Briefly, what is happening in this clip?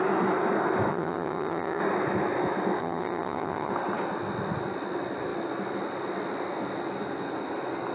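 Field insects chirping in a fast, steady pulse over the fading engine and tyre noise of a 1988 Toyota SR5 4x4 pickup driving away.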